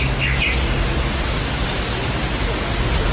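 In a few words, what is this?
bird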